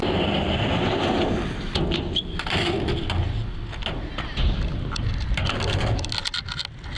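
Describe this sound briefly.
Skateboard wheels rolling back and forth across a mini ramp.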